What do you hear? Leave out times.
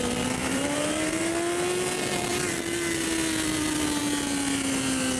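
Suzuki GSX-R1000's inline-four engine pulling under acceleration, its pitch rising.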